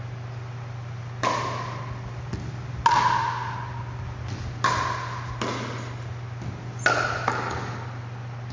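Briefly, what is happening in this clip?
Pickleball rally.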